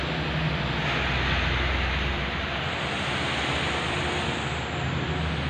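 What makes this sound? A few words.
engine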